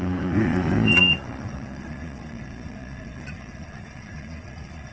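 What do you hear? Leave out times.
Rheem hybrid water heater's heat pump running with a steady hum.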